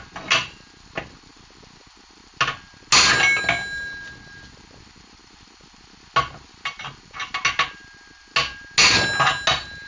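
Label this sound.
hammer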